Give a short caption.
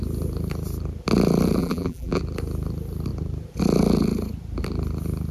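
Tabby-and-white kitten purring steadily while being stroked on the head.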